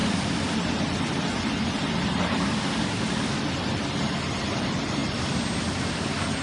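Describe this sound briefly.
Industrial wooden-door profile sanding machine running.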